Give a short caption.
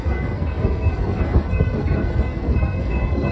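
Freight train of boxcars and empty centerbeam flatcars rolling through a grade crossing: a steady rumble of steel wheels on rail.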